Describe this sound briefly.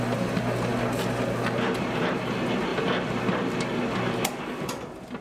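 Commercial dough mixer's motor running with a steady hum as its dough hook kneads pizza dough in a steel bowl, with scattered knocks.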